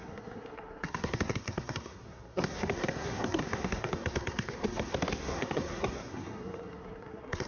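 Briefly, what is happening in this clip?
A 168-shot, 0.8-inch fireworks cake firing in rapid succession: dense runs of launches and bursts, like machine-gun fire, broken by short gaps between volleys.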